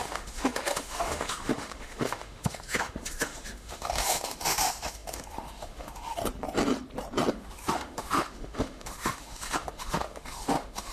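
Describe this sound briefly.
Chewing and biting crunchy refrozen freezer frost: dense crackling crunches one after another, louder in spells.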